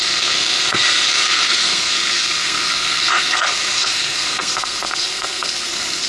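Pencil drawing on paper in short strokes: a sharp tick about half a second in, then a run of small scratchy ticks through the middle, over a steady faint hiss.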